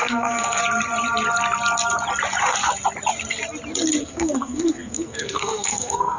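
Shallow water and wet mud splashing and dripping as a boy wades barefoot and pulls weeds from a pond bed, in small scattered splashes, with faint held tones underneath.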